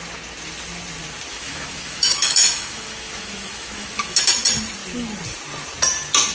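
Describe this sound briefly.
Beef and vegetables sizzling steadily in a frying pan on a portable gas stove.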